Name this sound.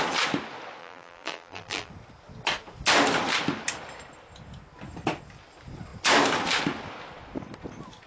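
rifle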